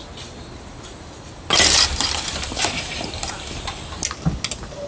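A sudden clatter about two seconds in, followed by a few light clinks.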